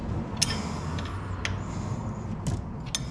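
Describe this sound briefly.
Metal hose-end fittings and a rubber oil hose clicking, knocking and rubbing as they are handled and fitted in an engine bay, with a burst of clatter late on. A steady low hum runs underneath.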